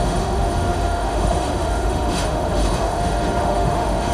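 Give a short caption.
Freight train tank cars rolling past: a steady rumble and clatter of steel wheels on the rails.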